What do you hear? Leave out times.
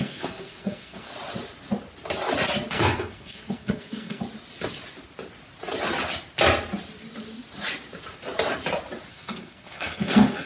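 Fingerboard knocking and rolling on homemade cardboard ramps and a felt-topped table: scattered light clacks and scrapes.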